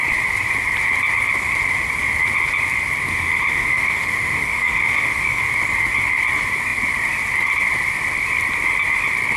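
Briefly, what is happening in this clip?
Dense chorus of frogs croaking continuously, many calls overlapping into a steady unbroken sound.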